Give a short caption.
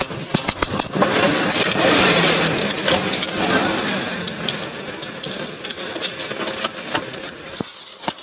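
Metal hand tools and sockets jangling and clinking.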